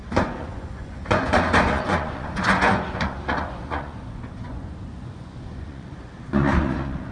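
Case backhoe loader running with a steady low rumble, broken by loud metal clanks and bangs from its snow pusher box and loader arms as it is worked: one about half a second in, a cluster over the next few seconds, and another near the end.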